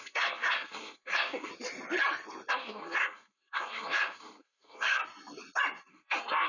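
Small dog barking over and over, about two barks a second.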